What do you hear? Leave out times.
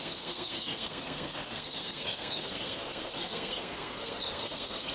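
Birds calling with insects.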